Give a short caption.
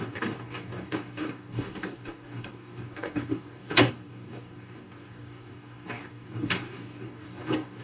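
Groceries being put away: scattered knocks, clunks and clicks of containers being set down and cupboard or refrigerator doors handled, a few sharper knocks standing out, over a steady low hum.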